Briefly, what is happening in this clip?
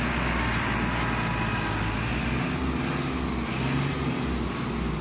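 Diesel farm tractor engines running under load, the engine speed rising and falling a few times as the tractors work their heavy sugarcane trolleys.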